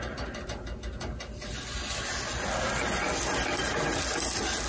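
Paratha dough sizzling faintly on a hot griddle (tawa) as it is pressed down by hand. The sizzle starts about two seconds in and grows steadily louder.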